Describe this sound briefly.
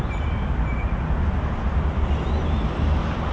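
Outdoor street ambience: a steady low traffic rumble.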